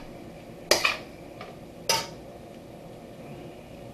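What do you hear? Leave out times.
Slotted metal spatula stirring rice in a stainless steel wok.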